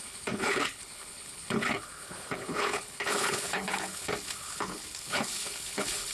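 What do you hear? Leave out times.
Shallots, carrots and green beans sizzling as they fry in oil in a large aluminium pot, stirred with a perforated steel ladle that scrapes and clicks against the pot many times.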